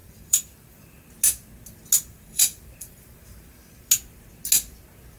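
Oknife Mettle button-lock folding knife clicking sharply as it is worked in the hand, about seven crisp metallic clicks at uneven intervals, typical of the blade snapping open and locking, then being released shut.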